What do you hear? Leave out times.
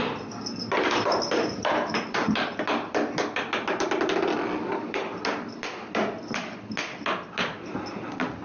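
Ragdoll kittens scrambling and jumping on bare wooden stair treads.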